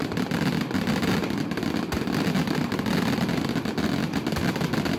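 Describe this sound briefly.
Daytime aerial fireworks.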